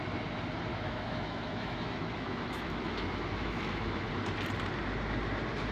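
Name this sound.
bus engine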